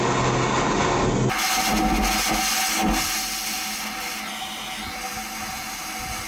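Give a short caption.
Handheld gas torch burning with a steady hiss as its flame heats flux on a copper pipe stub for soldering.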